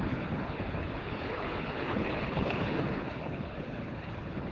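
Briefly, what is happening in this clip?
Wind buffeting the microphone, gusting unevenly, over small sea waves lapping in the shallows.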